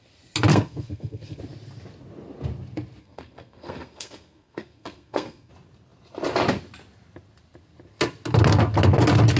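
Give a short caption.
Handling noise: scattered clicks and knocks of a plastic throttle-handle housing, wires and multimeter test leads being worked by hand.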